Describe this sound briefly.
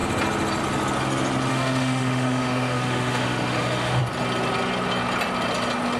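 E&F Miler Hi-Miler roller coaster's chain lift hauling a train up the lift hill: a steady mechanical rattle with a low hum under it.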